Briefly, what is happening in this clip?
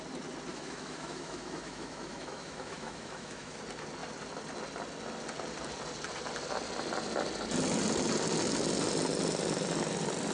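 OO gauge model trains running on the track, a steady whirr of small electric motors and wheels on rail.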